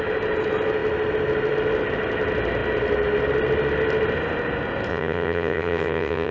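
Scale RC hydraulic excavator (Wedico CAT 345D LME, 1:14.5) working its boom and bucket, giving a steady electric whine that wavers slightly in pitch.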